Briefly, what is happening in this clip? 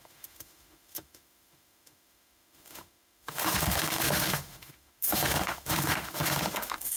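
Pine-bark chip substrate clattering and scraping against a plastic tub as a rough-scaled plated lizard shakes and thrashes a Djungarian hamster held in its jaws. It starts with faint scuffling.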